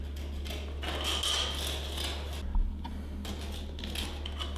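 Pencil scratching marks onto a bare cement screed floor in short strokes, with a few light clicks and taps and one sharper click near the middle, over a steady low hum.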